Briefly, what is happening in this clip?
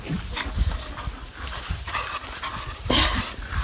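A dog panting in short, quick breaths while gripping and pulling a rubber tug toy in a game of tug-of-war.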